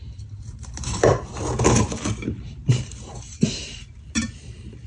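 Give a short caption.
A knife cutting into a blueberry buckle cake with a crisp cornflake streusel top.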